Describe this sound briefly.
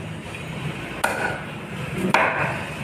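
A cleaver chopping grey emperor fish into pieces on a chopping block.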